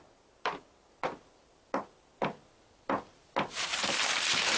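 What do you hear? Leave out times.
A string of sharp knocks and clicks mixed with several longer rustling swishes.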